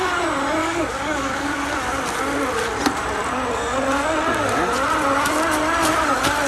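Electric motor and gearbox whine of a radio-controlled scale crawler truck with a Land Rover Defender body, its pitch rising and falling as the throttle is worked climbing a steep dirt trail. A single sharp click about three seconds in.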